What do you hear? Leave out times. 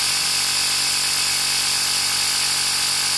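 Workzone Titanium 20V cordless air compressor running steadily while it pumps air into a car tyre through the valve, a constant motor-and-pump buzz.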